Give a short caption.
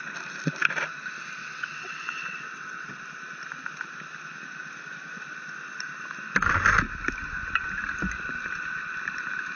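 A scuba diver's regulator underwater, heard through the camera housing.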